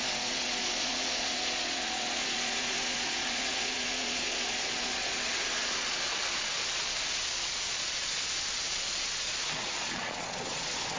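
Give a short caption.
Multi-engine modified pulling tractor running flat out with a steady, high engine note.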